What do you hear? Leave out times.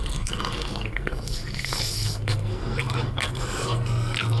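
Close-miked chewing and biting of oily mutton curry with rice, a steady run of small wet clicks from mouth and teeth, over a low steady hum.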